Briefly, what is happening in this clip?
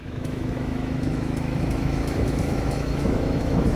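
Engine of a Snow Region SR-21 motorized all-terrain vehicle running while riding.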